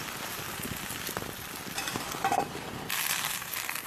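Eggs sizzling and frying in a metal pan, a steady hiss with small crackles, and a sharp clink of metal about two and a half seconds in.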